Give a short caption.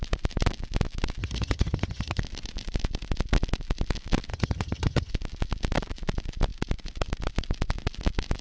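Harsh noise wall: a loud, dense, unchanging mass of distorted static and crackle.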